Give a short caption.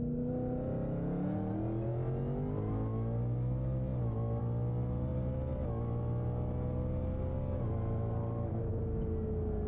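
Cammed Roush Mustang's 5.0 V8 heard from inside the cabin.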